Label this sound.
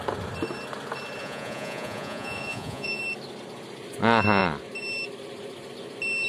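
jump starter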